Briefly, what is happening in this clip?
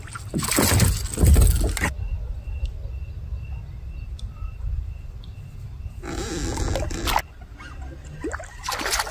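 Water and kayak handling sounds: short splashes, scrapes and knocks against the hull, coming in separate bursts.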